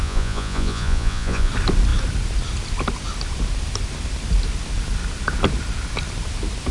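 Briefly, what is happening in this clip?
Lake water lapping and slapping against a kayak hull in short, irregular splashes and ticks, over a steady low rumble of wind on the microphone.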